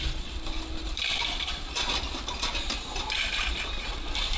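Summer toboggan sleds rattling and clacking in their metal track trough as they move off, with mechanical ratchet-like clicks coming in short rattles about a second apart.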